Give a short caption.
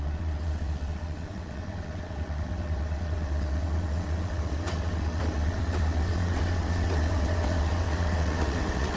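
Canadian Pacific GE ES44AC diesel locomotive leading a freight train: its engine rumble builds steadily as it approaches.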